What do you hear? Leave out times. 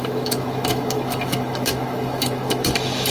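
Light metallic clicks and ticks, irregular and scattered, from a BKS key being turned in a BKS 8000 euro-profile cylinder, its cam rotating. A steady low hum runs underneath.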